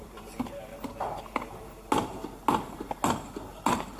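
Footsteps on hard stone paving, sharp even steps about every half-second. Four loud steps come from about two seconds in, after a quieter stretch with only a few light taps.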